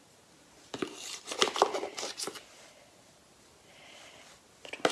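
A spatula spreading thick sugar and egg-white icing over puff pastry: a run of short sticky scrapes and clicks about a second in, and another burst near the end.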